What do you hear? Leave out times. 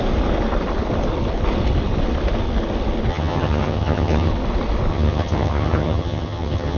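Wind buffeting the microphone of a bike-mounted camera over the rumble of mountain-bike tyres on a rough track.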